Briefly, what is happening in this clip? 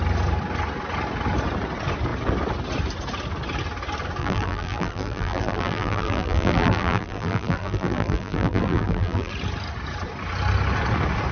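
Diesel tractor engine running steadily as the tractor drives, heard from the driver's seat close to the exhaust stack.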